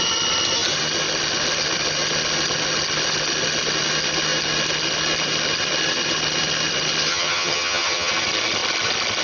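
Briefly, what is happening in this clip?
Small electric motor and gear drive whining steadily at a high pitch, its tones shifting in steps a few times as the speed or load changes.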